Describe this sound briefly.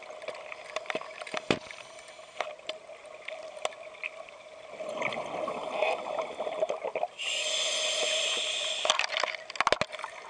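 Scuba diver breathing underwater through a regulator: three slow breaths, each a rush of exhaled bubbles and a hiss of inhaled air. A faint steady hum and a few sharp knocks run underneath.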